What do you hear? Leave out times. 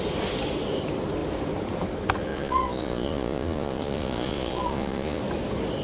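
Birds chirping.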